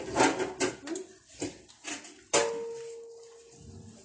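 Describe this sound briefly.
Tongs clattering and scraping in a frying pan as shredded cabbage and noodles are tossed.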